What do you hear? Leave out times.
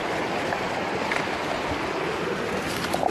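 Steady rushing of a nearby river with a few faint clicks.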